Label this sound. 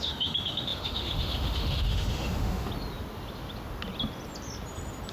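birds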